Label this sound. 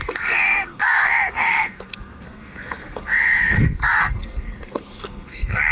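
crow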